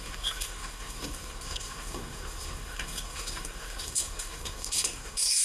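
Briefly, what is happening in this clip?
Plastic water-inlet hose couplings on the back of a Tromm washing machine being handled and unscrewed: scattered clicks and rubbing with several short hissing bursts.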